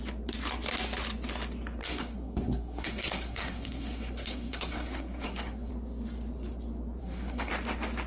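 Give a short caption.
Soft food-prep handling noises: scattered crinkles and light taps from plastic-gloved hands and a wooden spoon spreading mashed sweet potato on a tortilla and sprinkling diced cheese over it, over a faint steady low hum. The crackles come in two clusters.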